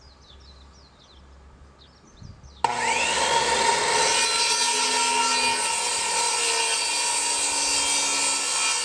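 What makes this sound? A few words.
circular saw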